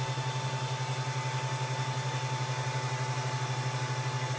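Ender 3 Pro 3D printer's cooling fans running: a steady low hum with a fast, even pulsing and a thin, faint high whine above it.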